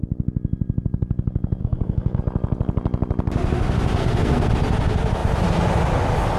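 Dirt bike engine idling: a rapid, even chugging of about a dozen beats a second. About three and a half seconds in it cuts abruptly to louder, rougher engine noise.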